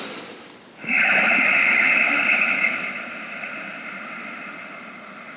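A short breath, then about a second and a half in a long ujjayi breath, hissing through a narrowed throat, that fades away over several seconds.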